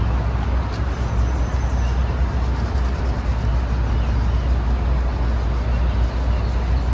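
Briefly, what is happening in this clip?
Steady rushing noise of a river with rapids upstream, under a constant low rumble.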